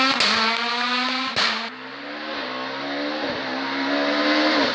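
Rally car engine at full throttle, revs climbing as the car passes close by. Two sharp cracks follow, then the engine pitch rises and drops several times with each upshift as it pulls away and grows fainter.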